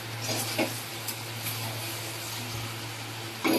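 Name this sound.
spatula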